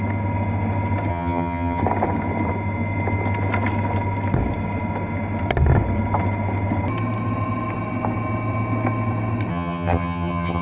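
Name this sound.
motor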